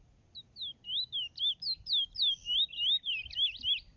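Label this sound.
bullfinch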